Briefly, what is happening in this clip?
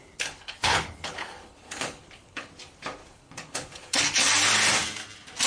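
Red cordless drill with a screw bit backing screws out of a metal computer case: a run of metal clicks and knocks.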